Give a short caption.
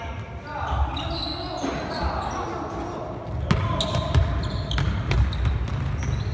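Basketball game on a hardwood gym floor: the ball bouncing and thudding again and again, short high sneaker squeaks, and players calling out to each other, all echoing in a large gym.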